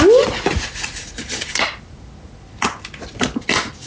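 Paper sticker sheets being handled, rustling and crinkling in several short crackles, mostly in the second half.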